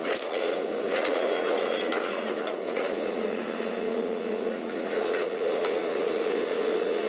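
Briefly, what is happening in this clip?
Leach 2R-II rear-load garbage truck packing demolition debris: the truck's engine and hydraulics run with a steady whine as the packer blade cycles.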